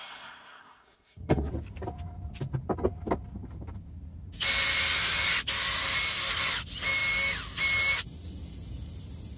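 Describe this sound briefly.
Workshop tool noise in several stretches: a run of knocks and short scraping strokes on wood.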